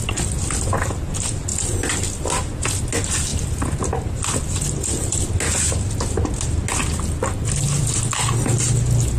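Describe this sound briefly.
Metal spoon stirring cooked spaghetti in a plastic food container to mix in the seasoning.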